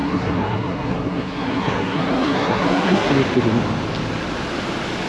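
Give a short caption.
Street ambience: a steady rushing noise.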